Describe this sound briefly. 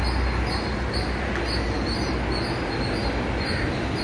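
Outdoor ambience.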